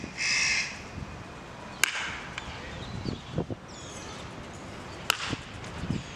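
Baseball bat hitting pitched balls twice, about three seconds apart, each a sharp crack. A short rushing noise comes about half a second in.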